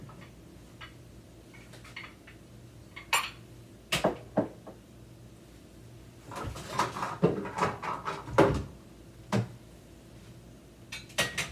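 Dishes and a cupboard being handled while a serving bowl is fetched: scattered clinks and knocks, with a dense run of them around the middle and a few single knocks near the end.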